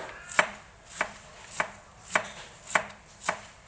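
Knife slicing a pineapple into thin slices on a plastic cutting board: a sharp, evenly paced knock of the blade on the board a little less than twice a second.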